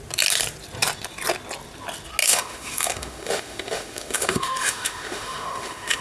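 Crisp moong dal papad being bitten and chewed close to the microphone: a run of sharp crunches, most of them in the first three seconds, thinning out after that.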